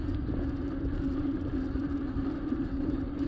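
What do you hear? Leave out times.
Wind and road rumble on a camera riding along on a bicycle, with a steady low hum.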